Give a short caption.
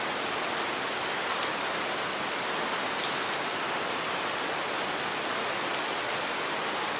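Gentle rain falling steadily: an even hiss with a few single drops ticking here and there.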